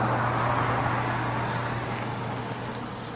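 A vehicle passing on a snowy street: its road noise is loudest at the start and fades steadily away, over a steady low hum.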